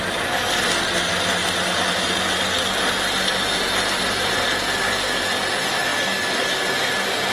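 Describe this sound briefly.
Blender attachment on a stand kitchen machine running, blending frozen strawberries and watermelon with juice into a thick smoothie. It starts suddenly and runs steadily.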